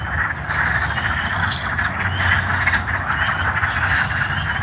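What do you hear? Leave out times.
A dense chorus of frogs calling from a pond. It is a continuous mass of chirping.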